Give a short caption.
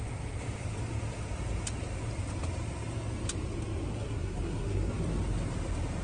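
Truck engine and road noise heard from inside the cab while driving.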